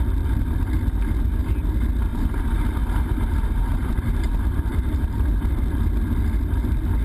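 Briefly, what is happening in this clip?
Steady low rumble of wind buffeting a GoPro camera's microphone on a moving bicycle.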